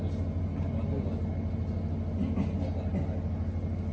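A steady low rumble or hum underneath, with faint voices in the background.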